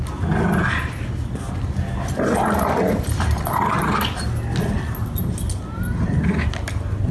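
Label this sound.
dog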